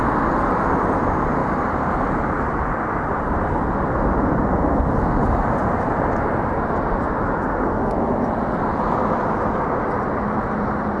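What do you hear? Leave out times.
Outdoor vehicle traffic noise.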